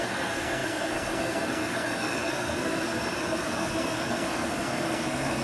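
Industrial heat gun running steadily, a constant rush of blown air over the whir of its fan motor, as it fuses a natural beeswax encaustic layer.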